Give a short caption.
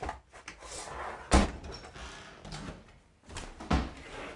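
Household knocks and thumps from laundry chores.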